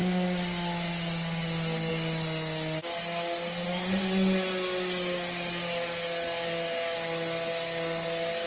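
Electric orbital sander running steadily on a planed wooden tabletop: a steady motor hum over the hiss of the pad on the wood, sanding out the little lines left by the planer. The sound breaks briefly about two and a half seconds in and cuts off suddenly near the end.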